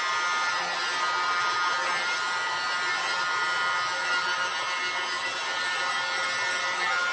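Handheld electric heat gun with its nozzle attachment removed, running steadily: a fan hum and rush of air with a faint steady whine, blown over wet epoxy resin on a canvas.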